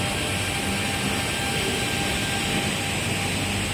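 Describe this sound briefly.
Steady din of woodworking factory machinery and dust extraction running: a continuous hiss with a few faint steady tones underneath and no distinct strokes or pauses.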